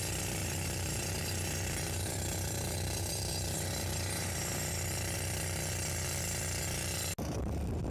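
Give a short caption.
Compressed-air rock drill (jack hammer) hammering into a granite boulder to bore a blast hole: a loud, steady, dense clatter.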